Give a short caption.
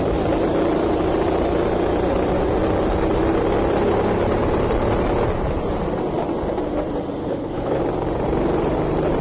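Racing kart engine heard from on board, revving up along the straights and dropping off when the driver lifts.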